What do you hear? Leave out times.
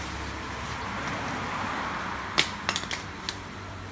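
Steady low hum of workshop background noise.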